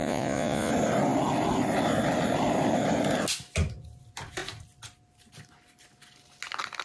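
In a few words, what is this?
torch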